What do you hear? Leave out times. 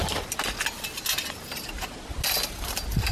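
Metal tent poles clinking and clicking as they are handled and fitted together over the tent fabric.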